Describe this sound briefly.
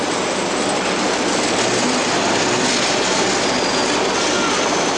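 Steady outdoor noise of a busy street and building site: a dense, even rumble and hiss that keeps up without a break.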